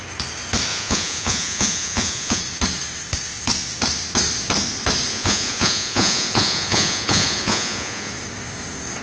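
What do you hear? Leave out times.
Hammer tapping a socket used as a driver to seat a new seal into the pinion housing of a steering box.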